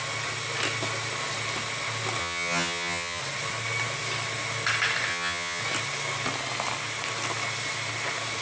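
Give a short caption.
Lego Great Ball Contraption machinery running: Power Functions motors driving conveyor belts and mechanisms with a steady whir and a thin whine.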